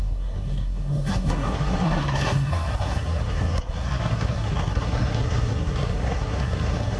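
Porsche 911 GT3 R race car's flat-six idling while stationary, heard from inside the cockpit. The sound cuts out for a moment about four seconds in.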